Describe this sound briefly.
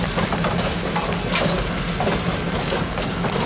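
Heavyweight steel passenger cars rolling slowly past, wheels clicking over rail joints with brief high wheel squeals.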